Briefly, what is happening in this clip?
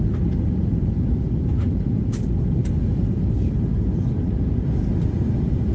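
Steady low cabin roar of a Boeing 737-800 on descent, its CFM56 engines and the airflow heard from inside the cabin at a window seat.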